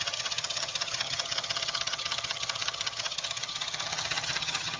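Jeep engine running at idle with a rapid, even knocking that sounds like rod knock, after the engine ran without oil and overheated.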